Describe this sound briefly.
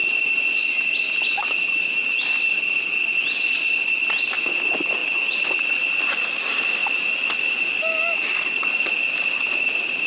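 Steady high-pitched insect drone in the woods, running unbroken.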